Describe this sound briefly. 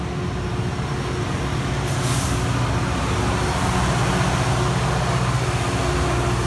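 NJ Transit diesel-hauled commuter train moving through a station.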